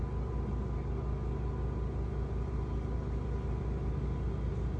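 A motor vehicle's engine idling: a steady low rumble with an even throb.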